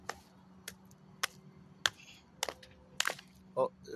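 A claw hammer striking a block of ice again and again, chipping it apart. There are about six sharp blows, evenly spaced a little over half a second apart.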